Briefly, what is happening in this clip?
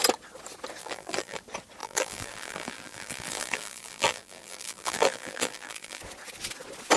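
Long steel bar clamps being fitted and screwed tight across a glued 2x4 timber frame: scattered metal clanks, clicks and knocks.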